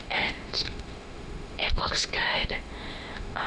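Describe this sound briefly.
A woman whispering close to the microphone, talking on and off throughout in short hissy phrases.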